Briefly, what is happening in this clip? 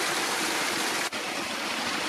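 A small woodland brook running over little cascades.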